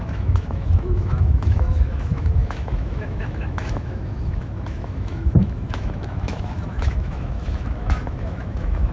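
Footsteps walking along a marina dock, about two a second, over low rumble on the phone's microphone. A single sharper knock comes about five and a half seconds in.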